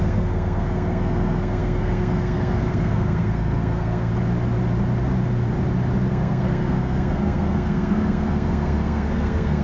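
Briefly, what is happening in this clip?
Can-Am Outlander ATV engine running steadily as it is ridden, its pitch shifting a few times with the throttle.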